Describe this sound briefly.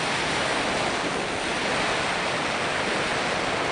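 Wind noise from airflow rushing over the microphone of an action camera mounted on an unpowered slope-soaring glider in flight.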